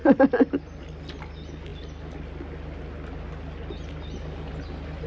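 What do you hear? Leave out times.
Outdoor ambience: a steady hiss of running water with faint, scattered bird chirps over it, and a low steady hum underneath.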